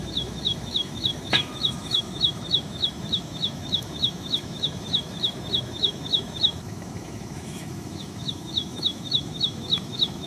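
A small bird calling: a fast, even series of short high notes, about three or four a second. The series stops about two-thirds of the way through and starts again after a pause of a second or so.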